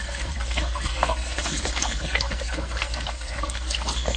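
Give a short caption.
A dog lapping milk from a stainless steel bowl: a run of quick, irregular wet laps and splashes, with a low steady hum underneath.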